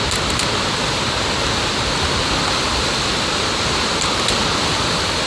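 Steady rushing hiss of whitewater running over the rocks of a river just above a waterfall. Two pairs of small clicks, one early and one past the middle.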